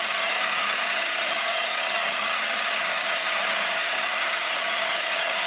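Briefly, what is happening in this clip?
Harrington-Seaberg fire alarm box's spring-driven clockwork running: a steady, fairly loud mechanical whirring as the brass gear train turns, with no break or change in pace.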